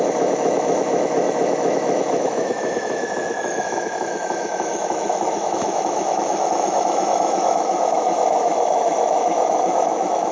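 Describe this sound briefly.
Radio-controlled model truck running with a steady, rattling engine-like rumble.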